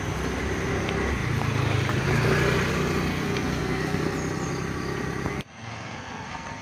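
A road vehicle's engine rumble swells and eases off over a steady hiss of outdoor noise. About five and a half seconds in, an abrupt cut leaves a quieter steady hiss.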